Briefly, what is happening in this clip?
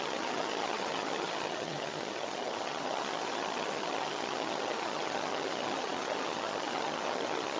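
A small mountain waterfall, thin streams of water falling down a rock face and splashing onto the stones below: a steady rushing hiss.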